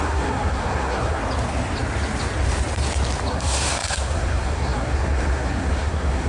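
Outdoor handheld ambience while walking through tall weeds: a steady low rumble of wind on the phone's microphone, with a few sharp clicks and a short rustle about four seconds in.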